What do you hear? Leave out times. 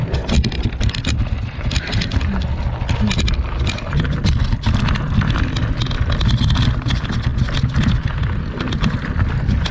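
Trek mountain bike rattling and clattering over a rocky dirt trail, with low wind rumble on the microphone.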